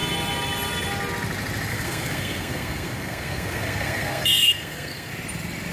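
Busy road traffic, with the engines of lorries, buses and motorcycles running in slow traffic. A vehicle horn sounds for about a second and a half at the start, and a short, loud horn toot comes about four and a half seconds in.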